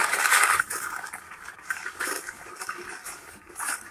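Butter paper rustling and crinkling as it is rolled by hand around a shawarma wrap, loudest in the first second, then softer.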